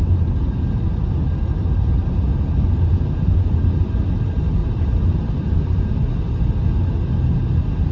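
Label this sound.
vehicle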